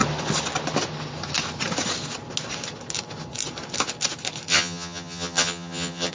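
Scissors snipping and cutting through a sheet of polyethylene packing foam: irregular sharp clicks and crackles, about one or two a second.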